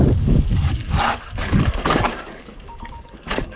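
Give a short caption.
Mountain bike descending a rough trail: wind buffeting the camera microphone, with the bike rattling and knocking over rough ground.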